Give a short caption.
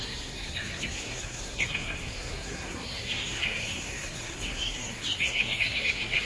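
Several songbirds singing over a steady outdoor background hiss: a continual mix of whistled notes, short trills and quick chirps, overlapping one another.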